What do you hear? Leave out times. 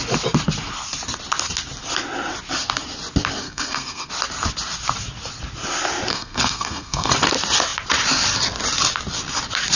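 A sheet of A5 copy paper being folded and creased by hand on a tabletop: irregular rustling and crinkling with many short, sharp strokes as the folds are pressed down.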